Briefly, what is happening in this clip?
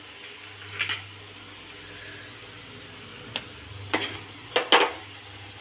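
A steel spoon stirring cream into a tomato gravy in a steel pan.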